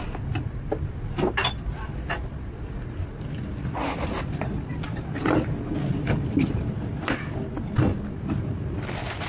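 Plastic food tub and plastic cutting board being handled and set down on a wooden table: scattered clicks and knocks, the two loudest close together about three-quarters of the way in, with short scraping rustles between.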